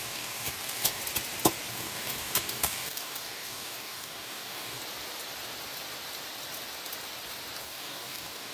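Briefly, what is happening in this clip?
Steady rain falling, an even hiss.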